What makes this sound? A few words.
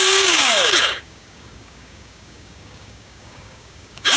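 pencil sharpener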